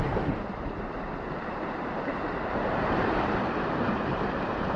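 Ocean surf washing and breaking over shoreline rocks, a steady rushing noise that builds slightly toward the end.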